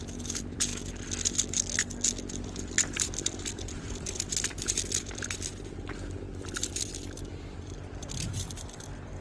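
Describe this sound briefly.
Scattered clicks, crunches and scrapes of footsteps and handling on loose rocks, over a steady low engine hum.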